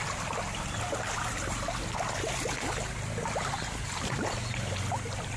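Floodwater flowing and gurgling, with many short bubbling blips over a steady low rumble.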